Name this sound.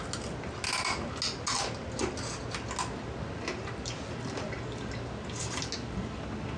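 crab shell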